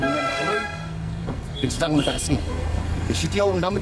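A vehicle horn honks once for about a second right at the start, over a man talking.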